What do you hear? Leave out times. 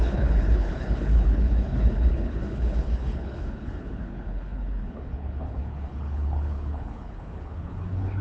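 A TTC streetcar running past on its rails.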